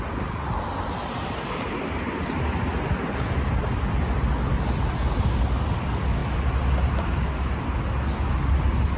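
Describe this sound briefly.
Street traffic passing.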